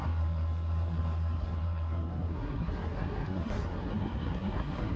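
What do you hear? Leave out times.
Street traffic: a heavy vehicle's engine rumbling past.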